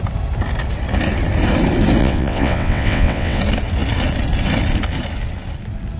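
A child's plastic-wheeled kick scooter rolling along a concrete sidewalk, a steady rolling rumble with a single knock about three seconds in.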